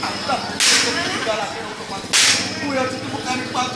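Two sharp, ringing percussion strikes about a second and a half apart, accents from the ketoprak's gamelan accompaniment marking the dramatic moment.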